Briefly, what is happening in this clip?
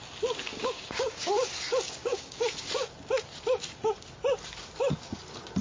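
A small animal calling over and over.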